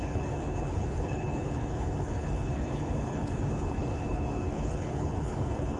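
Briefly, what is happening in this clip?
Steady cabin noise of an airliner in flight: the even rush of jet engines and airflow heard through the fuselage, with a faint steady hum and a thin high whine over it.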